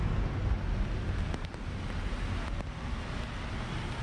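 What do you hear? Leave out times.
Road traffic on a rainy city street: a steady rushing noise with a low rumble of passing vehicles.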